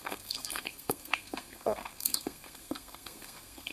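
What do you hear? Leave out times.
Close-up eating sounds: irregular wet chewing and mouth clicks on okra and meat stew, with light clicks of a metal spoon against the plate.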